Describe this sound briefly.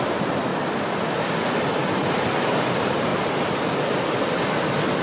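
Steady wash of ocean surf breaking on a sandy beach, mixed with wind blowing across the microphone.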